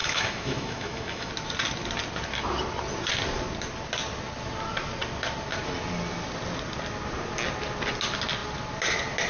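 Scattered light clicks and taps of a screwdriver and wire against a plastic switch board as a wire is fastened under the socket's terminal screw, with a cluster of louder clicks near the end.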